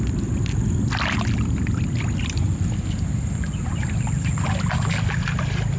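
Steady low rumble with a faint high-pitched whine above it, and scattered small clicks and squelches from hands and feet working in wet mud.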